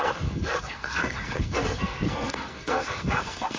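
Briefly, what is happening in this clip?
A dog yipping and barking repeatedly in short calls, mixed with the dull thuds of footsteps on loose sand.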